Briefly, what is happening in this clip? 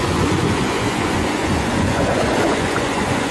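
Steady rush of a small waterfall and stream pouring into a rocky pool, with a few faint water splashes from people wading in it.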